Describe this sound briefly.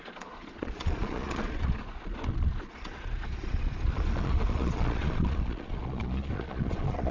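Mountain bike riding down a rough dirt trail: tyres rolling over rock and dirt, with frequent knocks and rattles from the bike over the rough ground.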